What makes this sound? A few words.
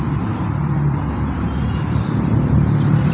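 vehicle engine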